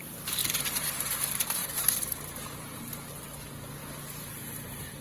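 A small engine runs steadily with a low hum. About half a second in, wet concrete gives a gritty scraping for under two seconds.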